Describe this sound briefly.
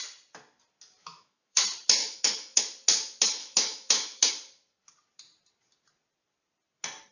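Hammer blows on a steel punch driving the pinion bearing races out of a Dana 30 axle housing.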